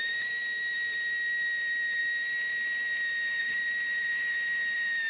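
Siren anar, a whistling fountain firework, giving a loud steady whistle over the hiss of its spark spray. The pitch begins to drop near the end as it burns down.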